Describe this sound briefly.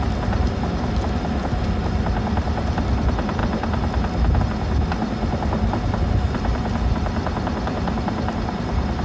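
Wind rumbling and buffeting on the microphone outdoors, a low, uneven gusting noise.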